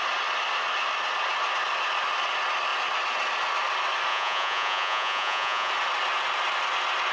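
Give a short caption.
Model train running along the track: a steady, unbroken mechanical rattle of wheels and gear drive.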